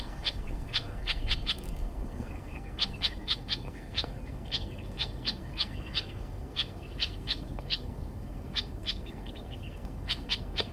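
Clamorous reed warbler calling: a long series of short, hard call notes, about three to four half a second in runs broken by brief pauses.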